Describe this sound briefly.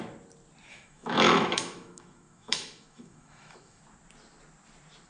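Metal lathe's headstock speed-change lever being shifted while the chuck is turned by hand.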